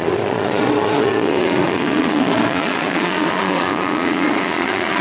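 Engines of dirt-track race trucks running hard around the oval, several engine notes at once whose pitch rises and falls as the trucks lift and accelerate.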